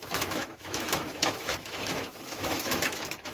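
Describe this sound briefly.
Birds cooing, pigeon- or dove-like, over a rough noise that drops out briefly a few times.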